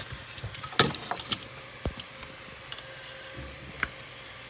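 Scattered clicks and light knocks of a Galax GT 730 graphics card and its plastic fan shroud being handled and set down on a workbench, the loudest click about a second in.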